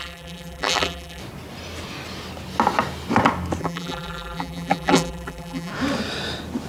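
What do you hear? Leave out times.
Small metal screws and a metal light bracket clinking and knocking while a halogen work light is fitted to a small inverter generator: a scatter of sharp metallic clicks.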